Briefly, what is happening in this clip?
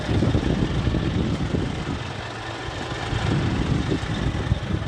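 Scania R440 truck's 13-litre six-cylinder diesel engine idling steadily, with wind buffeting the microphone in uneven low gusts.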